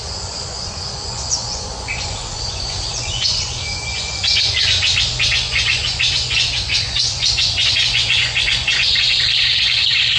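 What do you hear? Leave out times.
Outdoor insect chorus of crickets and cicadas trilling steadily, with scattered short bird chirps.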